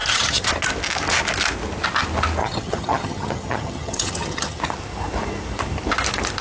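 Close-up chewing of crisp food: a string of crackly crunches and clicks, with a louder crunch near the end.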